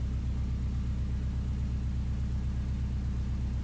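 Turbocharged Subaru engine idling steadily, a low even rumble with a fine regular pulse.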